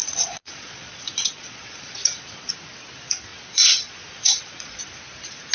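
Hard plastic parts of a 1/24 scale model car kit clicking and tapping against each other as gloved hands handle and fit them: a series of small, irregular clicks, the loudest coming in the second half.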